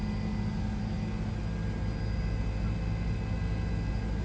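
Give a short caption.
Helicopter engine and rotor noise heard from inside the cabin: a steady low drone with constant higher whining tones over it.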